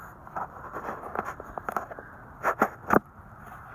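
Handling noise as a focus lens is taken off a weapon-mounted infrared light: a run of small clicks and scrapes, with the loudest knocks near the end.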